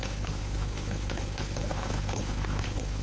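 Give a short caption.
Steady low hum with scattered clicks and crackles, the background noise of an old film soundtrack.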